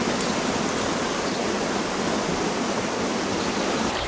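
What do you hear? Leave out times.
A fast, shallow trout stream rushing over stones, a steady hiss of running water.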